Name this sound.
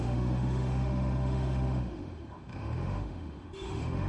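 backhoe loader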